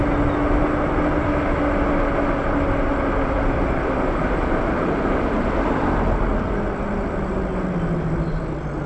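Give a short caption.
Lyric Graffiti e-bike riding along.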